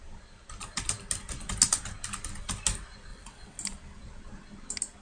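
Typing on a computer keyboard: a quick run of keystrokes starting about half a second in, then a few single clicks near the end.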